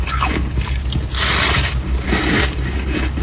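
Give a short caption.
A person biting and chewing a compacted chunk of frost close to the microphone: a dense stream of crisp crunches and crackles.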